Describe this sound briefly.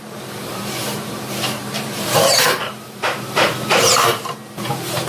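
Cordless Makita driver running in three short bursts as it drives screws through a metal drawer slide rail into the wooden drawer side.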